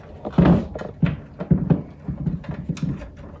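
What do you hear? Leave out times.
Knocks and clicks on a metal breaker-panel enclosure as a whole-house surge protector's leads and threaded nipple are fed through a knockout.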